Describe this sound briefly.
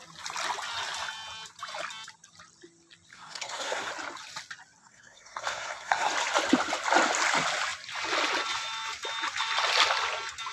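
Water splashing and trickling in a shallow stream as a person wades through it in rubber boots.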